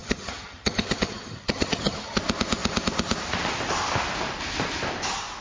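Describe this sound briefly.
Rapid-fire airsoft gunfire.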